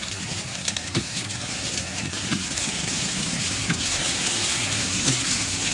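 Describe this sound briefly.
Heavy rain falling on a moving car, heard from inside the cabin, with a low hum of the car running on the wet road.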